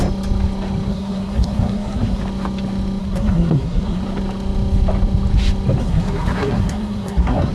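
A boat's engine runs with a steady, even hum under a low rumble. Scattered knocks and clicks from handling on deck punctuate it.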